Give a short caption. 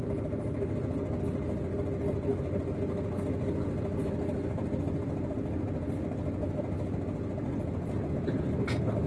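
Tugboat's diesel engine running steadily under way, a continuous even drone heard from the deck beside its smoking exhaust stack.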